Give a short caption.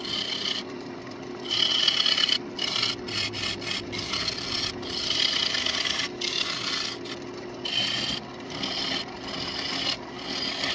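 Turning tool cutting into the inside of a spinning walnut bowl on a wood lathe: a rough scraping hiss that breaks off briefly several times as the tool leaves the wood, over the steady hum of the lathe.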